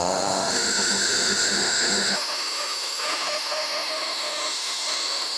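Handheld laser welder-cleaner in cleaning mode, stripping paint off painted steel: a steady high-pitched hiss and whine as the paint is burnt off. About two seconds in, the lower hum underneath drops away.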